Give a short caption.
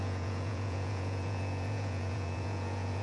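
ATV engine running steadily at speed, its pitch holding level, over a loud rushing noise of wind and tyres on a dirt road.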